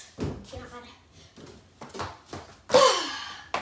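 Short thumps of feet jumping and landing on a floor, then a boy's loud exclamation falling in pitch about three seconds in.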